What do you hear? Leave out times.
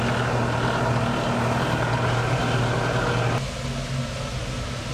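A machine motor hums steadily, preceded by a few knocks and clatter.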